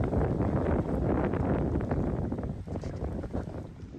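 Wind buffeting the microphone: a loud, rough rumble in gusts that eases off near the end.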